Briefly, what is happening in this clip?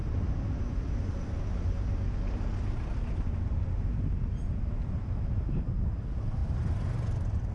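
Steady wind buffeting on an action camera's microphone, mixed with the rumble of tyres rolling on the road surface while riding along a bike lane.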